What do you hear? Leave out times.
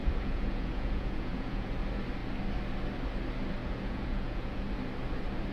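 Steady low background hiss with a faint hum.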